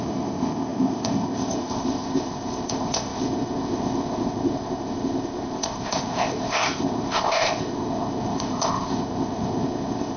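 Push-button switch on a LEADBIKE LED bicycle tail light clicked in quick pairs, press and release, three times as the light is switched on and through its modes. There are short rustles of the light being handled between the clicks.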